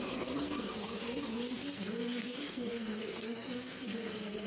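An indistinct voice wavering up and down in pitch, over a steady high hiss.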